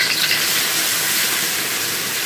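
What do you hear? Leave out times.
Chopped garlic sizzling in hot oil in a stainless steel wok as it is stirred with a spatula.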